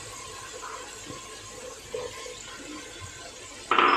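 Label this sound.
wok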